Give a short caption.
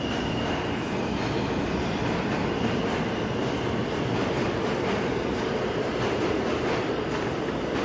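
New York City subway train braking to a stop at a station platform.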